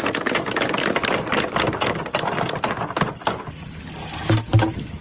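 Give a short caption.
Running water pours down a marble-run chute while balls roll and clack, knocking against each other and the channel. The rapid clicks and clatter run through most of it, with a dip in level at about the midpoint.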